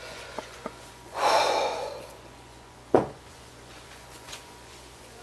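A short breathy exhale, like a sigh, about a second in, then a single sharp knock a little under two seconds later, with a few faint ticks in between.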